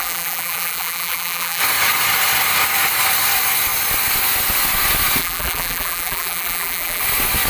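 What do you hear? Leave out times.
Band sawmill blade running through a teak log, a steady high sawing hiss.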